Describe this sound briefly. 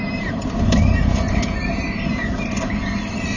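Peregrine falcon nestlings begging while an adult feeds them: many short, high squeaky calls, several falling in pitch, over a steady low background.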